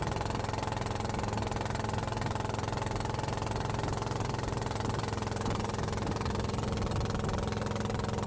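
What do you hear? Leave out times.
Long-tail boat's engine running steadily at cruising speed, with a rush of water spray and wind.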